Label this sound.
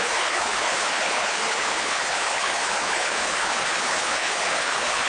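hiss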